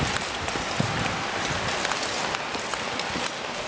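Ice skate blades scraping and hissing on rink ice as skaters stroke along, a steady crackly rushing noise with a few knocks, the clearest at the start and about a second in.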